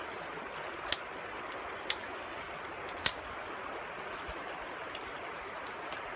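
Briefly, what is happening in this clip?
Steady rush of river water, broken by about a dozen sharp cracks at irregular intervals and a few faint bird chirps.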